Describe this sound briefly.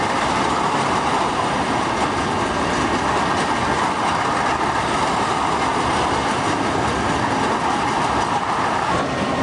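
Busy fairground ambience.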